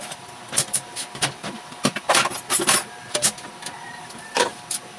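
Kitchen utensils and plastic clattering as someone rummages through a plastic kitchen drawer: a run of sharp, irregular clacks and rattles, the loudest near the end.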